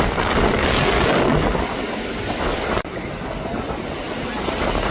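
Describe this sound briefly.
Wind buffeting the microphone over the distant roar of a twin-engine jet airliner climbing out after takeoff.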